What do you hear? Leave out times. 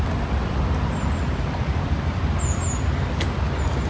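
Steady low outdoor rumble by a pond.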